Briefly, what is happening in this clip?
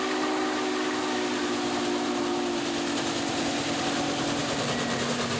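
Norfolk & Western Class J No. 611 steam locomotive blowing its chime whistle: a short blast.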